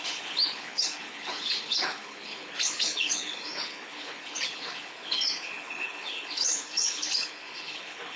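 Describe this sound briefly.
Konin sunbird giving sharp, high chirping calls in irregular runs, some in quick clusters of several notes. This is its calling voice, used to lure other birds.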